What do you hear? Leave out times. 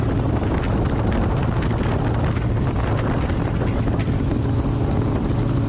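Titanium gyroplane engine and propeller droning steadily in flight, heard from the open cockpit, with a constant low hum over rushing air.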